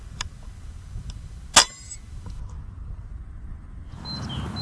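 A single shot from an FX Crown .22 pre-charged pneumatic air rifle a little under two seconds in: one sharp crack with a brief ring after it, over a steady low background.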